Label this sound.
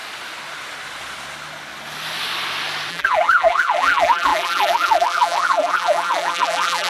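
siren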